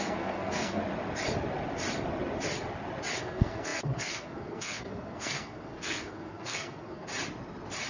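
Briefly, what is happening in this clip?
Large horizontal band saw cutting through a giant log, a steady cutting noise with a regular high hissing pulse.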